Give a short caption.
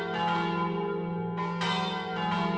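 Three swinging church bells (a peal in F3, slightly flat, cast by De Poli and Clocchiatti) ringing together in the Friulian swing style.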